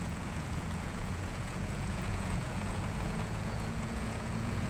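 Steady low traffic rumble of vehicles waiting at an intersection, over the even hiss of rain falling on a wet road.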